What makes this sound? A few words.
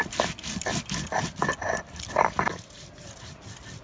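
grinding stone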